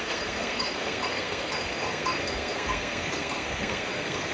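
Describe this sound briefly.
Goat bells clinking irregularly as goats move and graze, the same few ringing notes repeating over a steady background rush.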